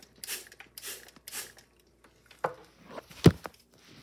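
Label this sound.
spray bottle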